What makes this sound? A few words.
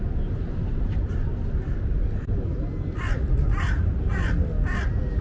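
crow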